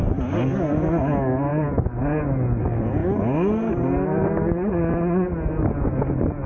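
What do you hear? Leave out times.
Husqvarna TC 125 two-stroke motocross engine revving hard under riding. Its pitch climbs and drops again and again as the throttle is worked through the turns and jumps.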